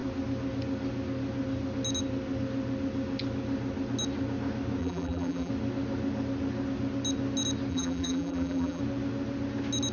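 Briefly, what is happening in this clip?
Futaba 14SG radio transmitter beeping briefly at each key press while its menus are scrolled.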